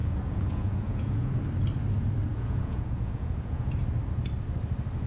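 Steady low rumbling background noise, with a few light clinks of spoons and forks against plates.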